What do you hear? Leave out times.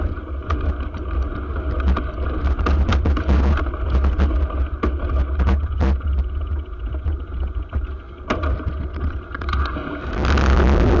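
Steady low rumble of wind and rolling noise on a bicycle-mounted camera during a ride, with frequent clicks and knocks from bumps.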